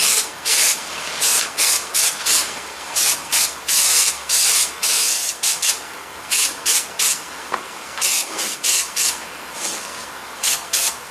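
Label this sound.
spray can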